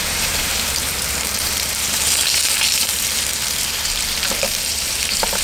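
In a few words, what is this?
frying meat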